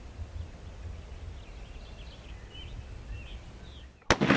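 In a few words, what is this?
shotgun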